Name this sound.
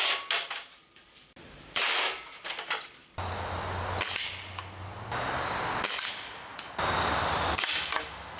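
air rifle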